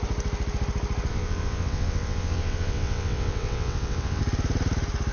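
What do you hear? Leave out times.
Trials motorcycle engine running at low revs, its pitch rising and falling with small throttle changes.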